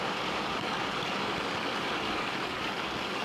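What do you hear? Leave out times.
Steady rain falling on a car's windshield and roof, heard from inside the car as an even hiss.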